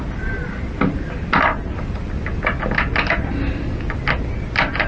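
Triumph Bonneville gearbox mainshaft being slid by hand through the gear cluster, its steel gears and splines clicking and clinking in several short runs of light clicks.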